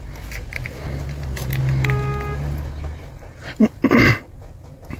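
Small clicks and a loud, short scrape-clack about four seconds in as a plastic pry tool works against the metal frame of a stripped Sony A7 III camera body. Under it a low rumble fades out after about three seconds, with a brief pitched tone about two seconds in.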